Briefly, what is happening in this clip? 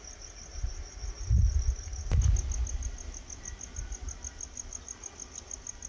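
Crickets chirping steadily in an evenly pulsed, high trill.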